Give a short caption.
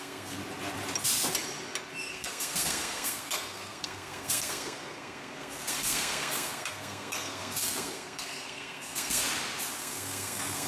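Pneumatic wire mesh welding machine running.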